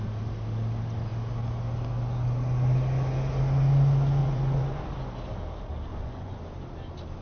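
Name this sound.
car engine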